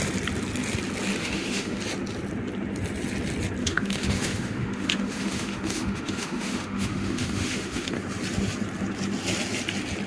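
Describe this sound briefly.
Clear plastic snack packet of puffed-rice mix crinkling and crackling as it is handled, in irregular bursts over a steady low hum.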